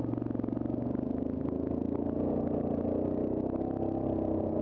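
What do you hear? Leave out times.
Yamaha Grizzly ATV's single-cylinder engine running at low speed under light throttle.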